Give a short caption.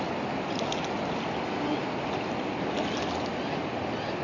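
Steady rush of the flooded North Saskatchewan River's water flowing through brush and over a paved path.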